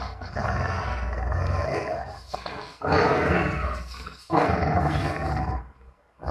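Golden retriever play-growling while tugging on a rope toy: four long growls of one to two seconds each with short breaks between. The growling is playful, part of a tug-of-war game, not aggression.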